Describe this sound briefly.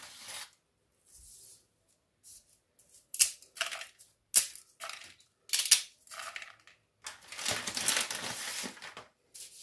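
Dry spaghetti being snapped by hand into short pieces: irregular runs of crackling snaps with single sharp cracks in between, the broken pieces falling into a plastic bowl.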